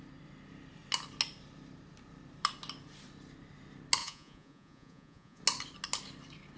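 Metal spoon clinking against a ceramic bowl while spooning out marinade: sharp, briefly ringing clinks, often in quick pairs, every second or so.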